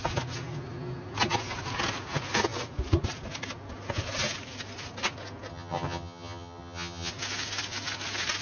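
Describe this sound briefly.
A cardboard shipping box being cut open and its packing handled: cardboard, bubble wrap and clear plastic rustling and crinkling, with scattered taps and knocks.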